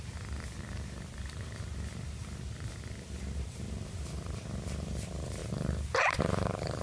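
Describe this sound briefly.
A kitten purring steadily while it is stroked, a faint low rumble, the sign of a contented cat.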